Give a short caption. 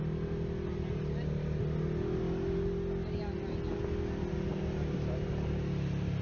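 Engine of the off-road vehicle carrying the camera running steadily at low speed, heard from inside the vehicle as a loud, even drone.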